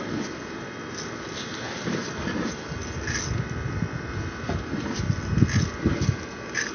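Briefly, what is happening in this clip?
Dried grain being handled around a metal basin: scattered sharp clicks and rattles of kernels against the metal, with soft scraping and a few low handling knocks.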